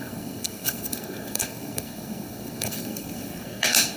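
Trading cards being handled: a few light clicks and taps of card stock and fingers, the loudest a quick double click near the end.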